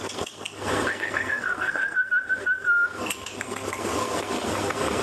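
Four-week-old rough collie puppy whining: one thin, high whine starting about half a second in and lasting about two seconds, wavering slightly as it slides down in pitch.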